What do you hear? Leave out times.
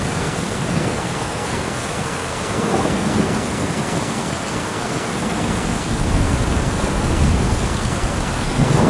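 Thunderstorm: steady heavy rain with low rolls of thunder.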